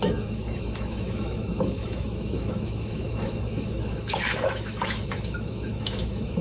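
Wooden spoon stirring thick masala gravy in a stainless steel pan: wet sloshing with a few knocks and scrapes of the spoon against the pan, busiest about four and a half seconds in, over a steady low hum.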